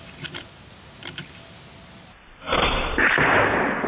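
A .22 gas-piston break-barrel air rifle fires with a sharp crack, and about half a second later the pellet hits and bursts a full soda can, whose spraying soda gives a hiss that fades over about a second.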